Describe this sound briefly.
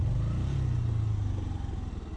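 Motorcycle engine running at low speed on a rough, rocky downhill track.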